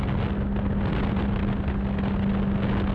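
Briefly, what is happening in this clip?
Open-cockpit light aircraft in flight: the engine drones steadily at cruise while wind rushes hard over the microphone.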